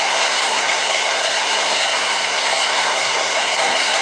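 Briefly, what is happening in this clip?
Handheld power saw cutting through a seized steel eccentric bolt in the rear suspension arm.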